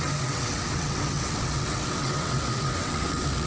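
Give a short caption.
Commercial coffee roaster running: its motors and fans give a steady mechanical whir with a constant high-pitched tone and a low hum, while the stirring arms turn the beans in the cooling tray.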